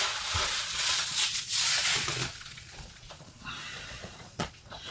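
Rustling of packaging in a cardboard box as a boxed Funko Pop figure is lifted out, fading after about two and a half seconds, then a single faint click near the end.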